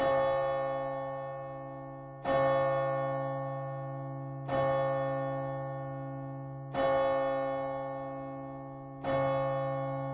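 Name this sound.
church bell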